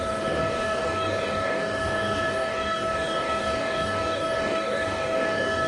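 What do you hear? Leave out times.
A steady hum made of several fixed tones over an even hiss, unchanging throughout.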